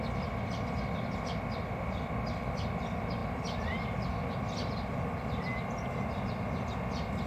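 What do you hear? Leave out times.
Outdoor ambience: a steady low rumble with many short, high bird chirps scattered throughout.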